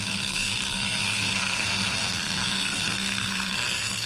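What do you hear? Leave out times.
Electric angle grinder grinding the steel teeth of an excavator bucket, a steady high whine with its pitch wavering as the disc bears on the metal.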